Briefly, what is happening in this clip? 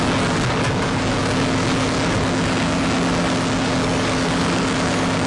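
Fishing trawler's engine running steadily: a constant low drone under an even hiss.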